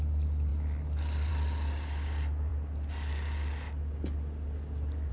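Marking paint spraying from the tip of a pole-mounted applicator in several hissing spurts with short breaks between them, over a steady low hum.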